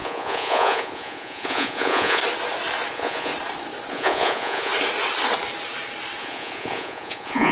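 Scattered rustling and handling noises with a few sharp clicks, over a faint steady hum; a spoken word comes in at the very end.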